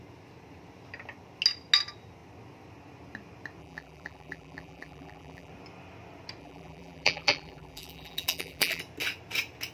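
Glass clinks as a green glass soju bottle is handled, then soju glugging out of the bottle neck into a shot glass as a run of soft, even pops, about three a second. Near the end, a quick cluster of clicks and clinks as the bottle's screw cap is worked.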